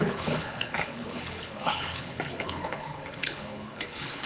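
Eating sounds: chewing with scattered small clicks of fingers mixing rice on a steel plate.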